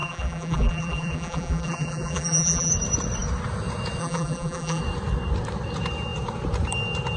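Vehicle reversing alarm beeping steadily, short high beeps about once a second, over a low rumble.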